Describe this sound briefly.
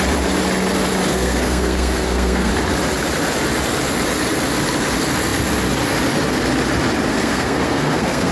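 JEP 0-scale tinplate electric locomotive running on three-rail tinplate track, a steady rattling clatter of metal wheels on tin rails with a low hum underneath.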